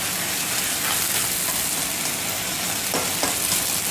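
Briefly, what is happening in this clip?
Water morning glory stir-frying in a hot wok.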